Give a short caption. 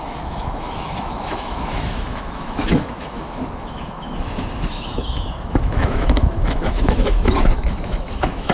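Hands working small wire crimp connectors and wiring on a tractor work light: rustling and handling noise with scattered sharp clicks and knocks.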